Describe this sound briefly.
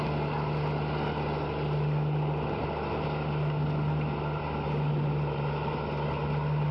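Truck-mounted manure spreader at work.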